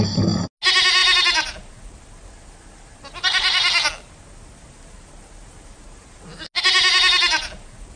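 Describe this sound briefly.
Goats bleating.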